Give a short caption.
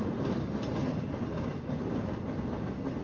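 Freight cars of a train rolling past, a steady rumble of steel wheels on rail with light clicking over the rail joints.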